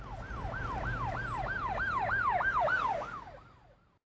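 A siren yelping: quick falling wails, about four a second, over a low rumble, fading away near the end.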